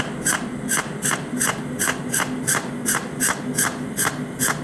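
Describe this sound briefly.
Pulsed arc of a cold welding machine spot-welding with a tungsten electrode and filler wire, each pulse a short sharp snap: a few spaced snaps.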